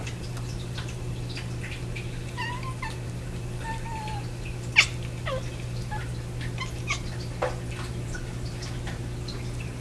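Young kitten giving a few short, soft meow-like calls while hunting a small flying bug on the wall, with one sharp tap about five seconds in.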